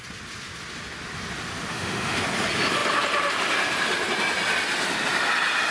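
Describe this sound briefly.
Passenger train running on the track.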